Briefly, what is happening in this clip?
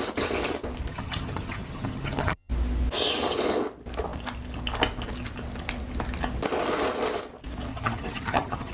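Close-miked slurping and wet chewing of cream-sauced noodles.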